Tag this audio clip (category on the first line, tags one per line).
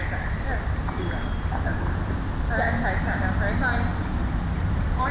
Soundscapes > Nature
artistic-intervention
natural-soundscape
phenological-recording
weather-data
raspberry-pi
modified-soundscape
sound-installation
soundscape
data-to-sound
nature
field-recording
Dendrophone
alice-holt-forest